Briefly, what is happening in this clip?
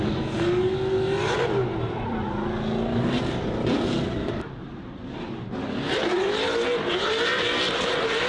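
Nissan 240SX drift car's engine revving hard through a drift run, its pitch rising and falling as the throttle is worked.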